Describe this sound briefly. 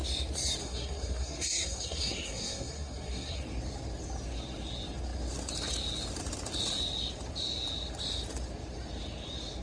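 Small songbirds bathing in a shallow pond.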